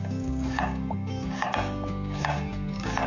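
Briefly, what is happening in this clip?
Santoku-style kitchen knife chopping peeled raw potatoes on a wooden cutting board.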